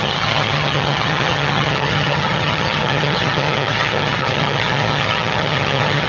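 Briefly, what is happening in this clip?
Water cascading down an artificial rock fountain and splashing into its pond, a steady rushing.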